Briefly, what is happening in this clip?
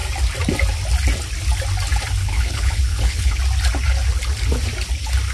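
Water trickling and pouring steadily, with three short silent breaks.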